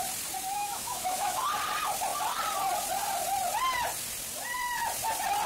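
A waterfall pours down a narrow rock cleft onto bathers, a steady hiss of falling water and splashing. Over it come people's raised, drawn-out, wavering voices, louder than the water.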